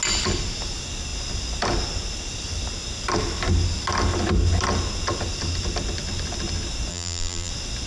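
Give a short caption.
Scattered metal clicks, taps and knocks of hand work on a Cat D3C dozer's pilot control joystick assembly, irregular.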